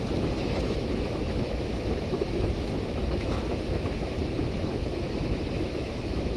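Steady rain falling on a wet street and lawn during a storm, a constant even hiss, with wind rumbling on the microphone.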